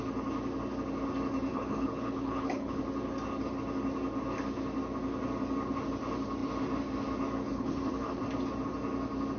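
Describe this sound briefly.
A steady mechanical hum with a low tone, under a few faint clicks.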